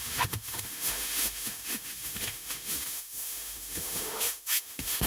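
Handling noises from fitting a nozzle attachment onto a handheld car vacuum cleaner, which is not running: quiet rustling and small knocks, with one sharp click about five seconds in.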